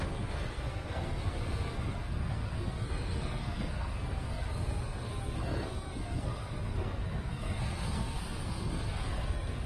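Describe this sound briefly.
Steady wind rumble on the microphone on a small open boat at sea.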